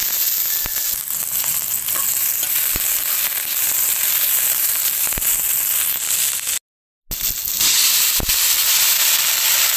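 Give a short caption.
Sliced onion and ginger sizzling in hot oil in a metal wok.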